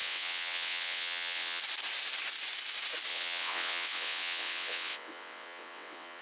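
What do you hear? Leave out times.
Steady sizzling hiss with scattered crackles and pops, typical of food frying in a pan.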